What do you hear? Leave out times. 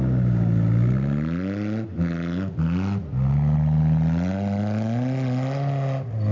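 Off-road trial buggy's engine running at steady high revs.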